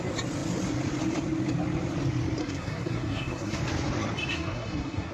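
Steady mechanical hum of a running machine, with a few faint light clicks.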